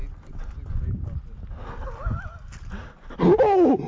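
Footfalls and handling knocks of a handheld camera carried at a run through dry grass. About two seconds in comes a short wavering call, and near the end a man's loud, drawn-out excited yell.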